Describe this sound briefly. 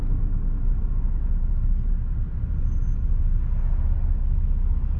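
A car being driven: a steady low rumble of engine and road noise, with scattered faint clicks.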